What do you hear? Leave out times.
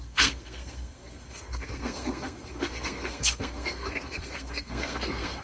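Close-miked chewing of a soft, moist food, with wet lip smacks and mouth clicks scattered throughout. A steady low hum runs underneath.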